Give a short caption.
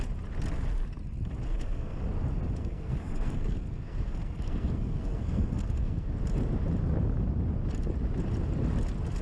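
Wind buffeting the camera microphone over the rumble of knobby mountain-bike tyres rolling fast on a dirt and gravel trail, with frequent clicks and rattles from the bike over bumps.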